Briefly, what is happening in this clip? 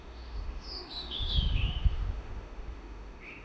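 Birds chirping now and then in short, curving calls. Dull low thumps of hands handling paper come in clusters.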